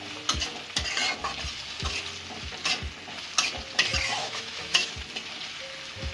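Chopped capsicum and onion sizzling in hot oil in a kadhai on high flame, with a spatula scraping and knocking against the pan about twice a second as they are stir-fried.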